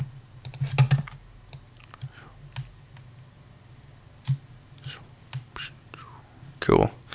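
Scattered, irregular clicks of a computer mouse and keyboard, over a low steady hum.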